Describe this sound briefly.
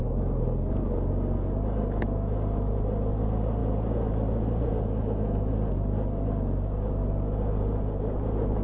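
Benelli TRK 502's parallel-twin engine running steadily in first gear.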